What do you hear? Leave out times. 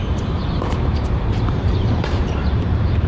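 Tennis rally.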